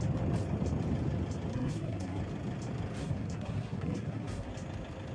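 Car driving along a road, heard from inside the car: a steady low rumble of engine and tyres.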